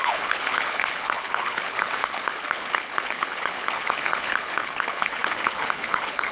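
Audience applauding, with one person's claps close by standing out at about four to five a second over the general clapping.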